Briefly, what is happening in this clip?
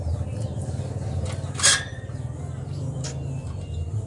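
A steady low rumble, like a running engine.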